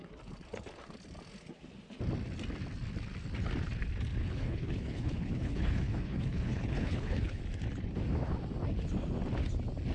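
A mountain bike descending a rocky dirt trail: wind buffeting the camera microphone in a low rumble, with tyres crunching over rock and quick knocks and rattles from the bike. The rumble jumps louder a little over one and a half seconds in and stays up.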